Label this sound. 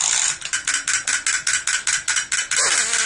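mechanism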